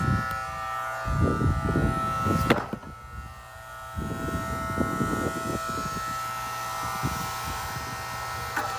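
Electric hydraulic log splitter running with a steady motor whine, while firewood knocks and crackles against the machine in rough bursts, with one sharp crack about two seconds in.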